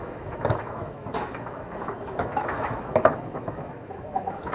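Tornado foosball table in play: the ball knocking off the plastic men and the table walls, with the rods clacking, as a few sharp, irregular knocks. The loudest knock comes about three seconds in.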